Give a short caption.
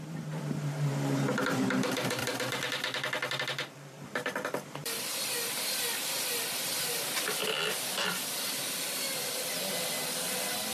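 Hardware being fitted to a wooden cradle.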